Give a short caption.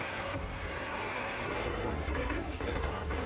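Jet dragsters' turbine engines running at the starting line: a loud, steady rush with a high whine on top.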